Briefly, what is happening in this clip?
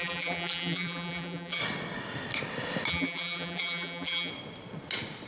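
A spoon clinking against a small dish again and again while mayonnaise and ketchup are stirred together.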